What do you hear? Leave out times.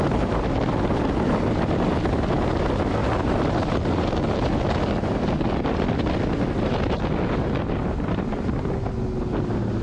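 Porsche 718 Boxster GTS at speed on a race track: heavy wind and road noise throughout.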